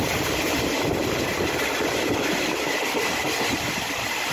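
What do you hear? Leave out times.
Taiwan Railways blue ordinary-train passenger carriage running at speed, heard from its open window: wheels rumbling and clattering on the track with rushing air.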